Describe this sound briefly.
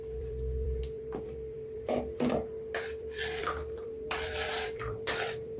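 Knife chopping cucumber into small cubes on a plastic cutting board.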